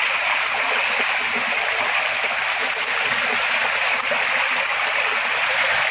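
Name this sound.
stream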